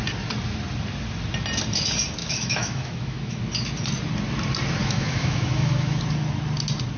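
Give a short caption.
Scattered metal clicks and clinks of a box wrench and flywheel holder on the flywheel nut of a Honda TMX's contact-point magneto as the nut is tightened, over a steady low rumble.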